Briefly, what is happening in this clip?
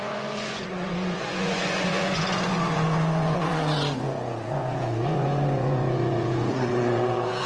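Rally cars driven flat out past the microphone one after another, engines revving high and their pitch dropping at each gear change and lift-off.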